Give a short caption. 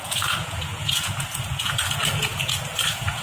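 Black plastic measuring cups and spoons clacking against each other and the table as they are picked up and nested, many sharp irregular clicks and knocks, over a steady low hum.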